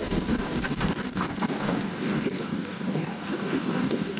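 Centerpin fishing reel spinning with a rapid run of clicks for about two seconds as a hooked coho salmon pulls line, then a few more clicks, over a steady low rumble.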